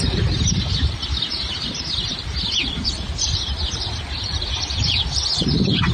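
Many small birds chirping in quick, short, falling calls, over a low rumble that swells near the end.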